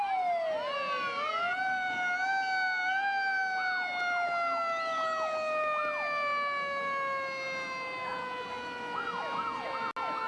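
A siren sounding: its pitch rises sharply just at the start, falls over about two seconds, is wound up again between about one and three seconds in, then slowly falls through the rest, the long coasting fall of a wind-up siren. Short rising-and-falling chirps come in near the end.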